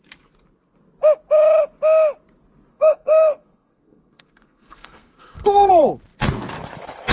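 Wood-pigeon coos blown on a hand call: five notes, three then two after a short pause. A few seconds later a short sound falling in pitch, then three shotgun shots about a second apart.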